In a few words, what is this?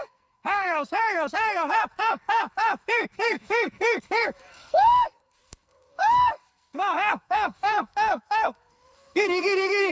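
dogs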